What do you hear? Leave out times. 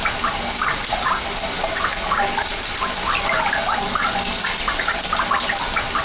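Sewage water running through pipes: a steady rush with constant small gurgles and splashes.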